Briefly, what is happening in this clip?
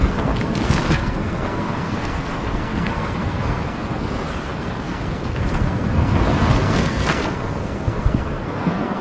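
Small sea waves washing up the sand at the water's edge, with wind buffeting the microphone.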